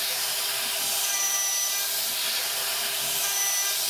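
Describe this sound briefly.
CNC router's 2.2 kW air-cooled high-frequency spindle at about 24,000 rpm, driving a 6 mm two-flute roughing end mill in an adaptive cut through 5083 aluminium: a steady loud whine and hiss.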